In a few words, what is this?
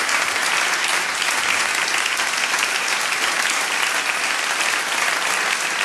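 applause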